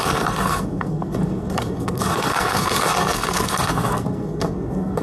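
Plastic bag of raw shrimp crinkling and rustling as it is pulled open and handled, in two spells of rapid crackling: a short one at the start and a longer one from about two seconds in.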